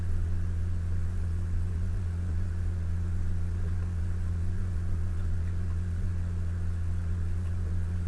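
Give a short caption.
Steady low electrical hum with a light hiss, along with a few faint, soft sounds of someone chewing a bite of Pop-Tart.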